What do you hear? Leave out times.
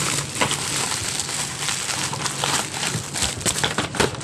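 Plastic bubble wrap crinkling and rustling as it is cut with scissors and pulled off a parcel of boxes, with many sharp little clicks.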